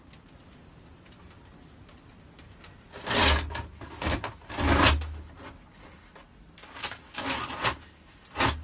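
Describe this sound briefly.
Metal stove flue pipe being handled and fitted at its joints: irregular knocks, scrapes and clicks.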